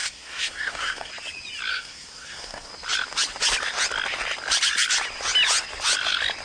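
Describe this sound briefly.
Caciques giving harsh, rapid alarm calls in repeated flurries, mixed with short higher notes: agitated birds mobbing a toco toucan that is raiding their hanging nests.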